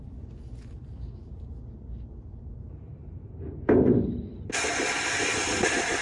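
Abrasive blast gun in a sandblasting cabinet hissing steadily as it strips rust from an old hatchet head. It starts about two-thirds of the way in, just after a single thump, and follows a few seconds of quiet.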